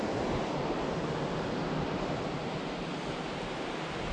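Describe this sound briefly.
Steady rush of water from a mountain waterfall.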